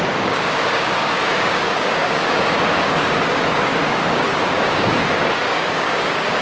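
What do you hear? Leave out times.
Steady rushing noise of typhoon wind, swelling a little now and then.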